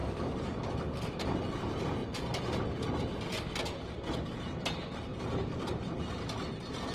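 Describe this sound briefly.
Steel roll-up door being raised by its hand chain hoist: a continuous rapid clatter of chain links running over the hoist and slats rattling as they coil.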